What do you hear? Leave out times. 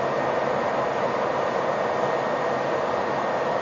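Steady road and engine noise inside a bus cruising at freeway speed, an even rushing with a faint steady whine.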